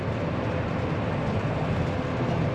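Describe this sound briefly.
Steady road and engine noise inside a motorhome's cab cruising at highway speed.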